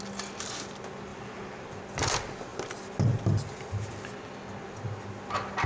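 Handling noises: faint crinkling of a clear plastic bag, then a few scattered rustles and a sharp knock as a plastic VR headset is picked up and moved on a table.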